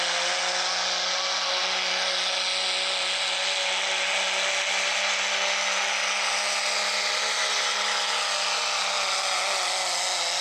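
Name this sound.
diesel truck engine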